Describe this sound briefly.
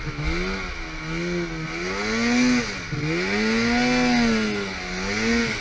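Snowmobile engine running under way through deep powder snow.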